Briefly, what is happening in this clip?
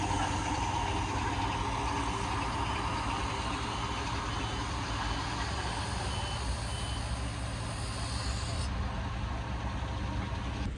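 Heavy vehicle engine running steadily at a road construction site.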